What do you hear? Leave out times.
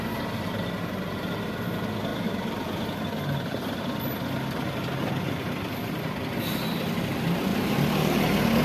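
Diesel engine of an X-MA wheel loader working, revving up and down as it carries and lifts a bucket of soil.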